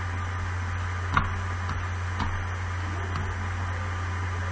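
Steady low electrical hum with a background hiss, and a couple of faint clicks about one and a half and two and a half seconds in.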